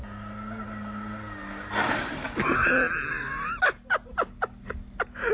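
A person's voice: a short cry about two seconds in, then a fast run of short breathy bursts, about five a second, near the end.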